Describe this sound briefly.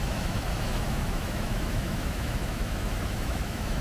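A steady, loud rumbling drone of a vehicle in motion, heaviest in the low end with a hiss above it, unchanging throughout.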